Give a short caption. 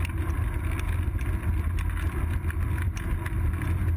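Steady, loud wind and road rumble picked up by a seat-post-mounted GoPro Hero 2 on a moving bicycle, dominated by a deep low rumble that never lets up.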